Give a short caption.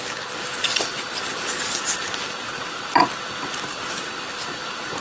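Wooden chopsticks clicking and tapping against a ceramic plate and each other while picking at soft canned fish in sauce: irregular sharp clicks.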